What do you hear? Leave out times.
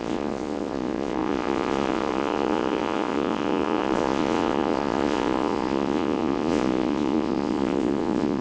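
A train running along the track, heard from the driver's cab.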